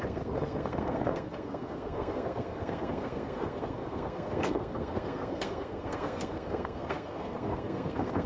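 Alco RS-3 diesel locomotive under way, heard from inside its cab: a steady rumble of the V-12 diesel engine and the wheels on the rails, with wind on the microphone. A few sharp clicks come about halfway through.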